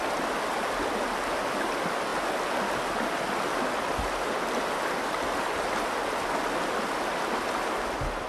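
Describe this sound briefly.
Shallow Virgin River flowing over stones with a steady rush.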